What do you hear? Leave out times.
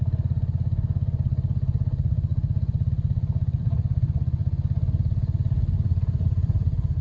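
Quad bike engine running steadily with a low, even hum, heard from inside the van's cab.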